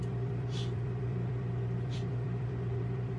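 A steady low mechanical hum runs throughout. Metal tongs make a couple of faint scrapes and clicks as a pork roast is lifted out of a crock pot.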